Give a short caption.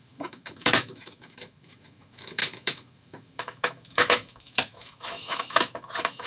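Irregular plastic clicks, taps and knocks from hands working on the bottom case of a Dell Studio 1535 laptop as it is taken apart, with a few louder knocks among them.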